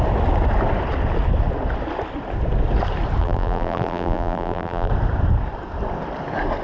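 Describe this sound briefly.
Wind buffeting the microphone over waves washing in shallow sea water, an uneven rushing noise with a low rumble.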